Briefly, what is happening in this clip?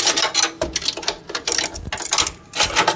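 Quick, irregular clicking and clattering of small hard plastic and metal parts: PC cables and connectors being handled during a build.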